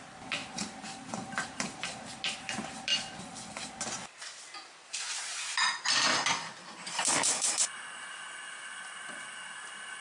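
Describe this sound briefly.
Hands mixing and squeezing starch-coated julienned zucchini in a glass bowl, with light clicks and wet handling noises.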